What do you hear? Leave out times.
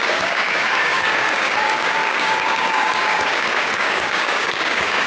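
Audience applauding.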